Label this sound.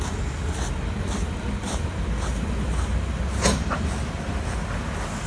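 steam locomotive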